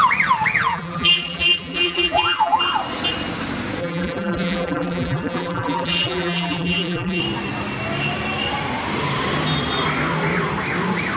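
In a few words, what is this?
motorcycles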